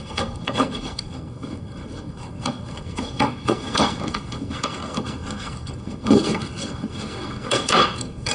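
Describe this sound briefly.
A condenser fan motor's plastic frame being tilted and worked into place against the refrigerator's metal base and tubing: soft rubbing and scraping with a few sharp clicks and knocks.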